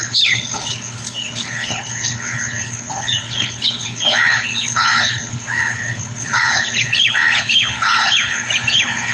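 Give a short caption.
Birds calling in the surrounding trees.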